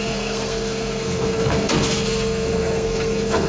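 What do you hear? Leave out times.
Concrete mixer pump running with wet concrete in its mixing drum.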